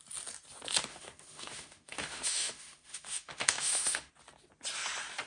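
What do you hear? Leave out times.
A sealed paper envelope being torn open by hand, paper tearing and rustling in several bursts.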